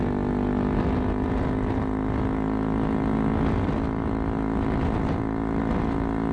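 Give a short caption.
Yamaha Aerox 155's single-cylinder engine revving through an aftermarket Corse Italian Performance carbon exhaust.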